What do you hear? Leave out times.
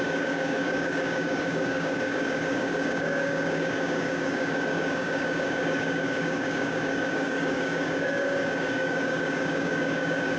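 Steady electrical hum and whine of a standing electric train's onboard equipment.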